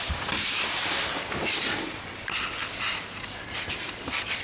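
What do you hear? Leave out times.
Cardboard floor-puzzle pieces slid, rubbed and tapped against a wooden floor by hand, in irregular scrapes and light clicks.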